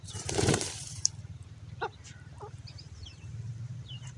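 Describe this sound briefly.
Grey francolin giving faint, short calls, several of them quick chirps that slide downward, over a low steady rumble.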